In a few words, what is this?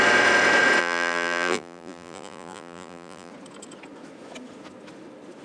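milling machine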